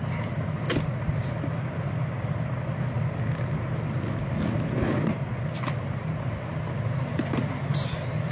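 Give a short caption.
Steady low background rumble with a few short taps and clicks from hands handling a plastic-wrapped cardboard box.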